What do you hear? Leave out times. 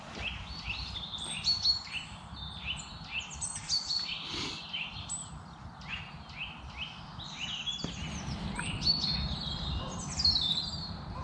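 Several small birds singing and chirping over and over, over a steady low background rumble.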